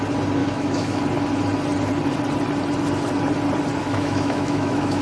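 Mathri discs deep-frying in hot refined oil in a deep pan: a steady bubbling sizzle. A steady low hum runs underneath.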